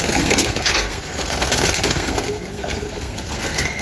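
Dab wali domestic pigeons cooing in a loft, with sharp clicks and scuffles from the birds moving about, busiest in the first second.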